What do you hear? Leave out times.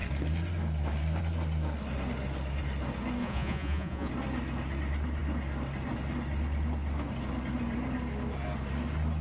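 Ford flathead V8 engine of a Universal (Bren) Carrier running at low revs, with small changes in engine speed a few times.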